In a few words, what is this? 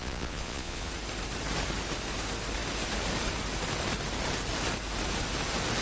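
recording noise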